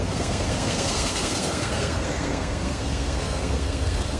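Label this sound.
freight train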